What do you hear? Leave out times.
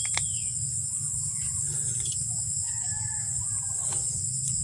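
Steady high-pitched chorus of crickets and other insects, with faint calls of a distant rooster crowing.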